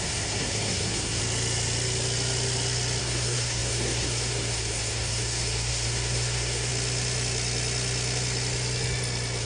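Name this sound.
car engine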